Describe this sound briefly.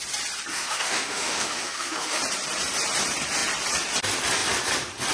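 Clear cellophane wrap crinkling and rustling in uneven handfuls as it is gathered by hand around a fruit basket.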